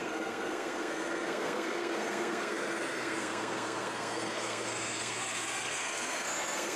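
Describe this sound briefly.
Electric ducted fan of an RC jet (a JP 90mm metal fan on a 6S battery) whining in flight as the model passes.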